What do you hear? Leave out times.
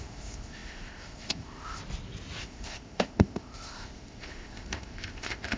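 Hands working sandy soil around a hole.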